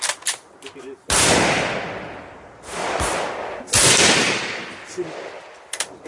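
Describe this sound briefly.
Rifle fire from a Danish Krag-Jørgensen M1889 in 8x58R, fired repeatedly from a full magazine.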